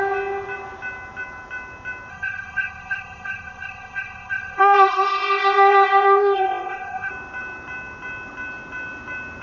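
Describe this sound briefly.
Stadler FLIRT diesel multiple unit sounding its horn in the grade-crossing pattern as it approaches and passes: two long blasts, a short one and a final long one. A rush of noise comes as the railcar goes by close, and the last blast drops in pitch as the train moves away.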